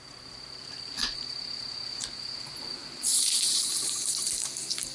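A tiny wok sizzling with crackles as food goes into the hot fat, starting about three seconds in. Before that come two light clicks over a steady high-pitched tone.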